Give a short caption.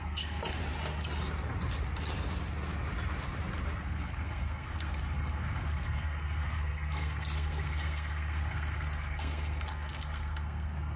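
A steady low motor hum, like an engine running, with a few light knocks over it.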